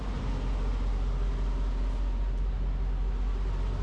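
Diesel engine idling with a steady low rumble.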